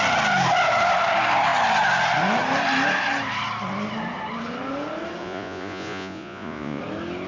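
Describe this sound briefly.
Drift cars, BMW 3 Series among them, sliding sideways: engines revving up and down and tyres squealing under wheelspin.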